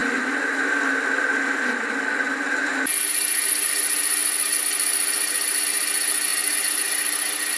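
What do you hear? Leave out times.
Small metal lathe (TL250V) running with a 13 mm drill bit cutting into a spinning aluminium block.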